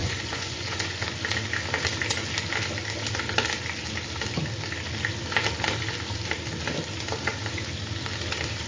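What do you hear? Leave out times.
Chicken pieces frying in oil in a pot: a steady sizzle with frequent small crackles and pops of spattering oil.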